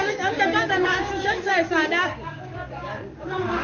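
Several women's voices talking and calling out over one another, loudest in the first two seconds.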